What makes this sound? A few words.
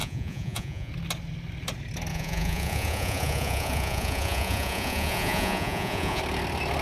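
tractor engine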